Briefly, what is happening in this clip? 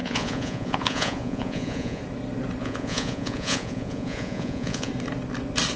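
Paper being handled on stage: a few short, scattered rustles and crinkles over a steady low hum.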